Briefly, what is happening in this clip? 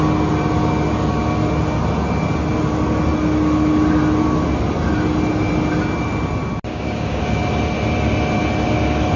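Diesel engine of a Seagrave Aerialscope tower ladder fire truck running steadily to power the raised aerial, a continuous drone with a pitched hum that comes and goes.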